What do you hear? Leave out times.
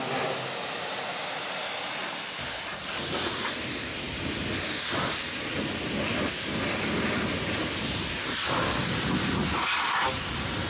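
Pressure washer spray hissing as the water jet blasts mud off a truck's frame and undercarriage.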